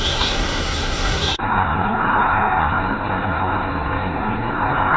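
Bitter gourd slices frying in hot ghee in a pan: a steady sizzle. It changes abruptly about a second in and swells louder near the end.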